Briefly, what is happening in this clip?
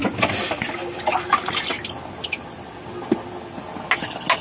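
Water being poured and dripping into a cooking pot.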